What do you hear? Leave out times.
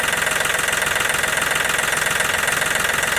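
John Deere 3720 compact tractor's Yanmar diesel engine running steadily with a knocking diesel clatter.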